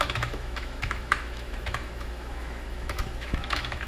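Typing on a computer keyboard: irregular keystroke clicks, a few each second.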